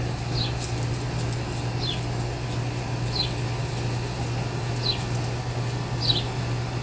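A small bird's short, high chirp that falls in pitch, repeated six times about every second and a half, over a steady low hum.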